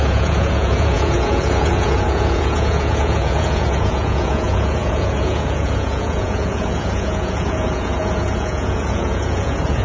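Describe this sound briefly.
Kubota DC93 combine harvester's diesel engine idling, a steady low drone that holds unchanged throughout.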